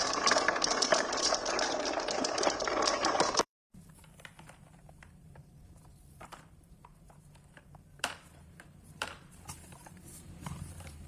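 A pack of marbles clattering down a wooden pegboard, bouncing off the wooden pegs in a dense, continuous rattle of clicks that cuts off abruptly about four seconds in. Then come sparse, quiet clicks and knocks as a plastic toy dump truck is handled.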